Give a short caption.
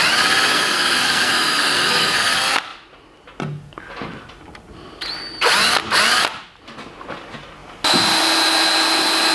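DeWalt 18V XRP cordless drill driving screws into plywood trailer framing, in about six separate runs: each time the motor whine climbs in pitch, holds steady and stops.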